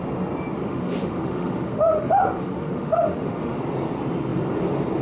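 A small dog yipping three times: two short high yips close together about two seconds in, then one more a second later, over a steady room hum.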